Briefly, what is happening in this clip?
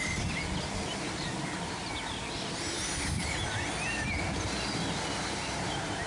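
Outdoor ambience of many faint small-bird calls and chirps scattered throughout, with intermittent low rumbles underneath.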